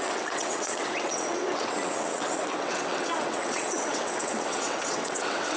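Outdoor bushland ambience: brief high bird chirps scattered through, with light clicks and rustles and faint voices in the background.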